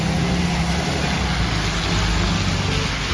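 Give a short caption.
School bus driving slowly by, its engine running under a steady hiss of tyres on wet pavement.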